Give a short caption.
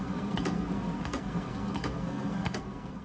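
Marine diesel fuel injector test bench running.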